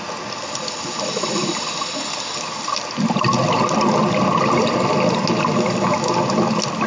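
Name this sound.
scuba bubbles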